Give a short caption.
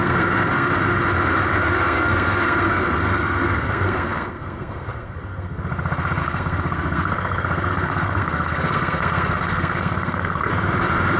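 Motorcycle engine running at riding speed under a steady rush of wind over the microphone.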